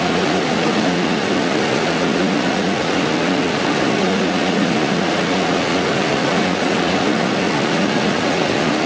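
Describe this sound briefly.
A steak cooking on a grill.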